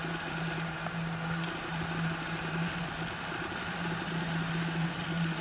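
Schionning G-Force 1500 sailing catamaran underway at about 18 knots: a steady low hum over an even rush of water and hull noise.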